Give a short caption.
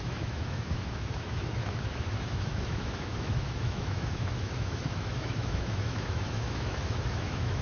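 Steady rain falling, an even hiss with a low rumble underneath that holds without a break.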